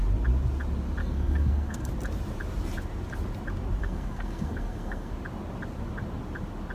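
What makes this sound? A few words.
turn signal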